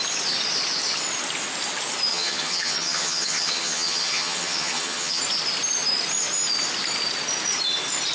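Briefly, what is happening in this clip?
A steady hiss of running water in a forest, with small birds repeatedly singing short, high chirps and trills.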